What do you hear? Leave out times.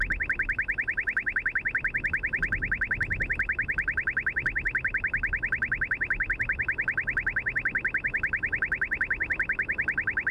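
Uniden R3 radar detector sounding its Ka-band alert for 34.7 GHz radar from oncoming traffic: a fast, steady string of short, high chirping beeps over low road noise.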